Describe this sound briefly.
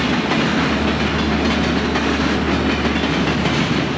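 Soo Line EMD SD60 diesel locomotives passing close, engines running with a pulsing low rumble and a steady whine, growing louder as they approach.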